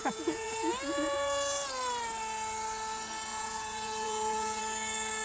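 Small motor of a homemade radio-controlled boat whining as it drives across a pond. The pitch rises about a second in, drops back a second later, then holds steady.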